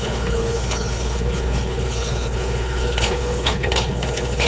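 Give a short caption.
Kubota KH-60 mini excavator's diesel engine running steadily under digging load with a steady whine, and now and then clanks and scrapes of the bucket working the dirt around a stump.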